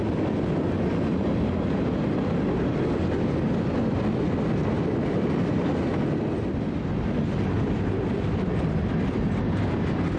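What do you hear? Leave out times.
Freight cars of a passing CSX mixed freight train rolling by at close range, a steady noise of steel wheels on rail.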